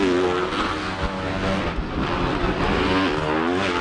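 Motocross dirt bikes racing through a corner, their engines revving up and down in pitch again and again as the riders work the throttle and shift.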